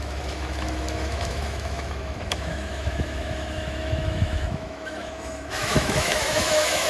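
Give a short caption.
Tigercat 822D tracked harvester with a 570 harvesting head working a felled stem: steady engine and hydraulic drone.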